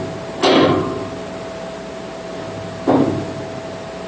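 A single sharp bang with a short echo about half a second in, then a softer knock near three seconds, over a steady faint hum.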